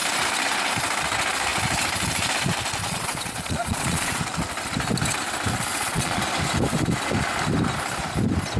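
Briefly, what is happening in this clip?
Horse-drawn sickle bar mower pulled by a mule team, cutting hay: the knife chatters rapidly back and forth in the cutter bar, a steady dense clatter.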